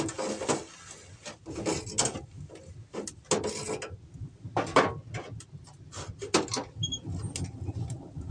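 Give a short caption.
Irregular scrapes and knocks of hand plastering work, with a trowel working plaster, over a low steady hum.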